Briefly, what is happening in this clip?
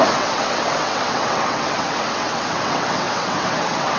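High-pressure washer wand spraying water onto a car's body at a self-service car wash: a steady hissing spray that swells louder several times.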